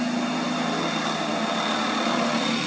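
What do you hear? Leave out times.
Diesel engines of Hino container trucks working up a steep, rough grade: a steady, loud engine drone whose pitch shifts a couple of times, over road and traffic noise.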